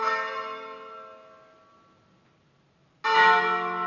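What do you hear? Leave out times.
Bronze church bells from a peal of eight (D'Adda, 1954, tuned to D♭) struck one stroke at a time.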